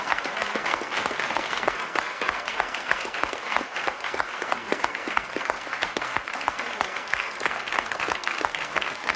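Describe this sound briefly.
Studio audience applauding, a dense run of many hands clapping at a steady level.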